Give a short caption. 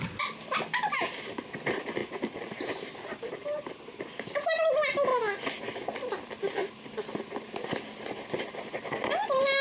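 A cardboard shipping box is being opened by hand, its top and flaps handled with scattered rustles and scrapes.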